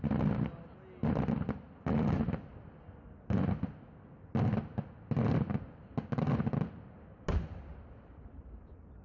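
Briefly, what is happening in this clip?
Daytime aerial fireworks.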